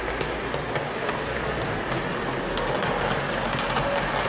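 HO-gauge model train, a KiHa 20 railcar pulling one two-axle boxcar, running along the track: a steady running noise with irregular sharp clicks from the wheels on the rails.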